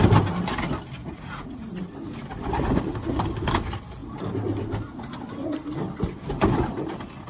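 Domestic pigeons cooing in low, intermittent phrases, with a few faint clicks.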